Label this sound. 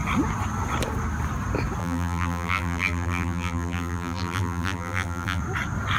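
dog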